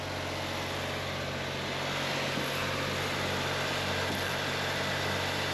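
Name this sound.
car engine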